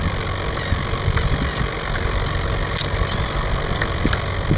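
Wind buffeting the microphone: a low, uneven rumble, with a single sharp click about three seconds in.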